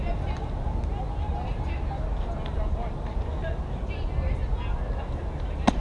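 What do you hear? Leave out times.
Distant players' voices calling across the field over a steady low rumble of wind on the microphone.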